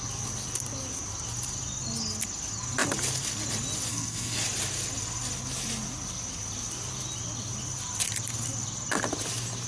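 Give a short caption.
Steady, high-pitched chirring of insects such as crickets in a field, with a few sharp snaps and clicks as peanut pods are pulled from their plants by hand.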